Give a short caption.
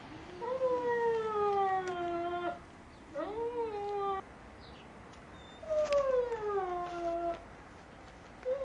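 Giant Schnauzer puppy crying.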